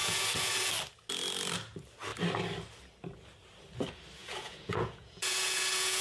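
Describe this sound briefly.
Plywood blocks and steel hinges knocking and clunking as they are handled on a workbench.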